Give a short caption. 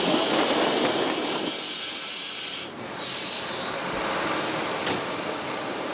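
A Corsican railway train running along the track, its wheels clattering on the rails.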